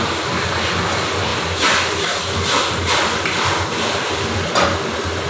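Steady hiss of food frying in a pan on a gas stove, with a few short, louder bursts as the pan is worked.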